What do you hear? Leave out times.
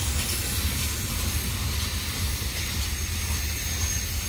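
Freight cars rolling past at close range: a steady low rumble of wheels on rail under a continuous high hiss, with a thin, steady high-pitched squeal from the wheels on the curve.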